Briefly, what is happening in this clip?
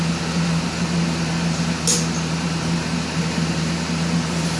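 Steady mechanical hum with a low droning tone under an even hiss.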